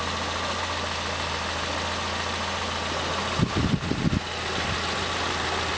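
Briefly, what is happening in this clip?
Peugeot 207's 1.4 TU3 four-cylinder petrol engine idling steadily, just reassembled after a head gasket failure and cylinder head rework, running evenly.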